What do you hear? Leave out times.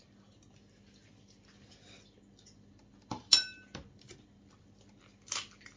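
Spoon clinking against a soup bowl.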